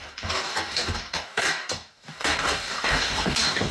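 Scuffling with several sharp thumps, a person knocking against a wooden door and wall.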